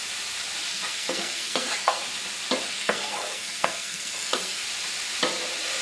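Sliced mushrooms sizzling in oil in a nonstick skillet while a wooden spatula stirs them, knocking and scraping against the pan in irregular light taps over a steady sizzle.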